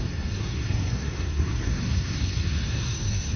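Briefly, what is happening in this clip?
Freight train's tank cars and covered hopper cars rolling past: a steady low rumble of steel wheels on rail.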